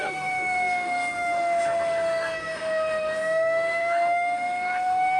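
Emergency vehicle siren holding one loud tone that slides slowly down in pitch for about three seconds and then back up, over the chatter of a crowd; it cuts off suddenly shortly before the end.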